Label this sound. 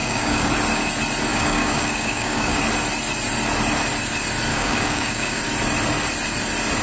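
polishing machine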